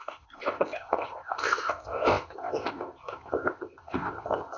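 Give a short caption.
Close-miked hand-eating sounds.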